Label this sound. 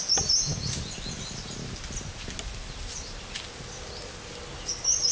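bird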